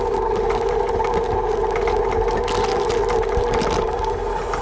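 Electric stand mixer running steadily with its paddle beater, mixing chocolate chips into thick cookie dough in a steel bowl: a steady motor hum with scattered light clicks.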